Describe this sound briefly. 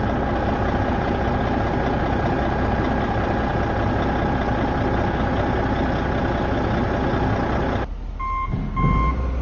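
A heavy vehicle engine runs steadily.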